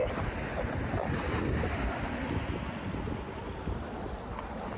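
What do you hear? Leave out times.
Wind buffeting the microphone in gusts over the steady rush of a partly frozen, slush-covered river, with a few knocks from the phone being handled.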